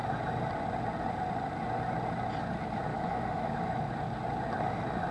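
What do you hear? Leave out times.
A steady mechanical hum, like a motor or engine running, with a few faint ticks.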